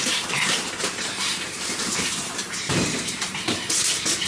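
A few sharp knocks or clicks over quiet room tone, the loudest about three seconds in and two smaller ones soon after.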